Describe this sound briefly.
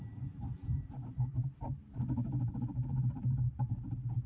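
Graphite pencil scratching and hatching across sketchbook paper close to the microphone, a rough, uneven rasp in quick strokes with a few short pauses.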